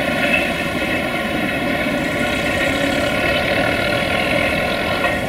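Distant LDE2100 diesel-electric freight locomotive engine running with a steady drone, slowly fading.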